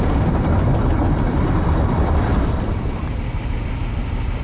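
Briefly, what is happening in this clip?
Darjeeling Himalayan Railway narrow-gauge toy train running on the track, heard from on board as a steady rumble.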